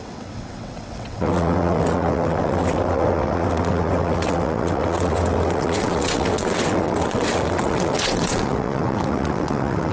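Footsteps pushing through forest underbrush, dry leaves and twigs crackling in irregular snaps, over a steady noisy background with a low hum that comes in suddenly about one and a half seconds in.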